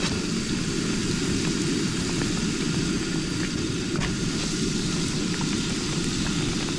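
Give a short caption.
Donuts deep-frying in hot oil.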